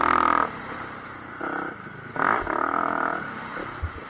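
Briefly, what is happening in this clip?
Motocross bike engine heard from on the bike, revving hard and easing off again and again as the throttle is opened and shut.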